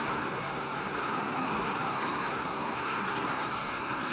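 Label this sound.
sea waves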